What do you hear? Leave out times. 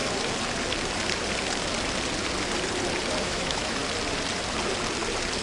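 Steady, rain-like hiss of water in a diving pool hall.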